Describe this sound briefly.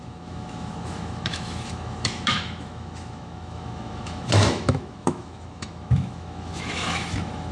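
Scattered knocks, clatters and short scrapes of a wooden spatula against metal baking trays and a ceramic plate as baked mini pizzas are lifted off the tray.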